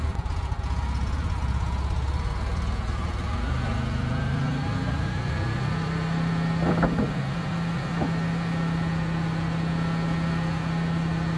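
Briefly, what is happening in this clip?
Wood-Mizer LX150 portable band sawmill's engine running as a pass through the log ends.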